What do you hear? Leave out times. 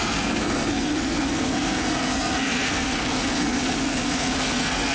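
Jet airliner engines at takeoff power.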